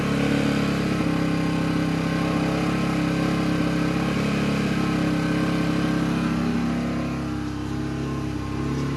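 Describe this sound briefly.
Scheppach SG1400i inverter generator running under the load of a 240-volt fridge, its engine speed drifting up and down.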